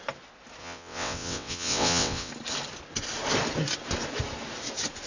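A person crawling through a narrow crawl hole: irregular scraping and rustling of muddy overalls and boots against the sandy floor and limestone walls.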